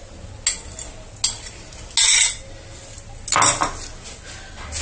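Metal fork tapping and scraping against a plastic bowl scraper and a glass mixing bowl: a couple of sharp light taps, then two louder scraping clinks about two and three and a half seconds in, and a softer one near the end.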